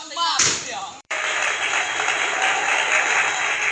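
Players' voices and one sharp smack, most likely a volleyball being struck, then after an abrupt cut a steady, loud hissing noise with no clear pitch or beat.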